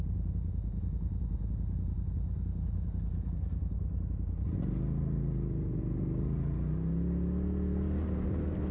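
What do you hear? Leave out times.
Polaris RZR Turbo side-by-side heard from the cab.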